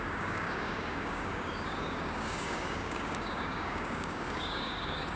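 Steady outdoor background noise, with a few short faint bird chirps in the middle and near the end.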